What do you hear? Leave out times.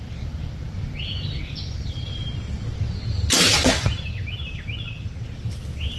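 Barnett crossbow firing.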